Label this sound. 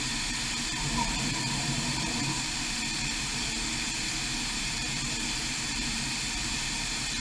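CNC machine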